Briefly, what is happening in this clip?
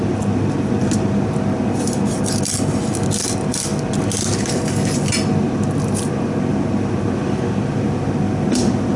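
Kitchen knife filleting a mackerel on a plastic cutting board: short scraping strokes and clicks as the blade works along the bones, scattered irregularly, over a steady background hum.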